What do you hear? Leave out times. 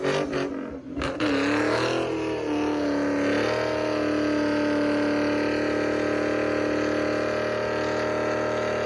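Car engine held at high revs through a tire-smoking burnout, the driven tires spinning against the pavement.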